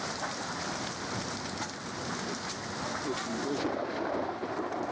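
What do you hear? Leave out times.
A heavy rain and hail storm gives a steady, dense hiss of rain and hailstones pelting the lawn, path and roof.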